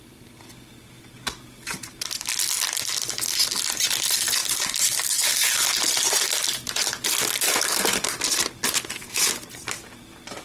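Foil hockey card pack wrapper crinkling and tearing as it is opened by hand, starting about two and a half seconds in and running for several seconds, with a few light taps before it.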